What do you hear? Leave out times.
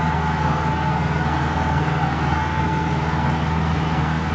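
Mahindra 4x4 jeep engine running steadily under load as the jeep crawls along a rough forest dirt track, heard from inside the vehicle, with a steady high whine over the engine drone.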